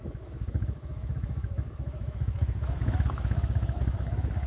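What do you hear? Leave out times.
Motorcycle running as it is ridden along a rough dirt road, with wind rumbling on the microphone.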